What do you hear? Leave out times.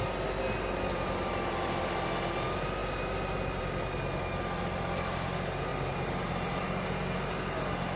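LS XR3135 compact tractor's diesel engine running steadily while the front loader grades dirt.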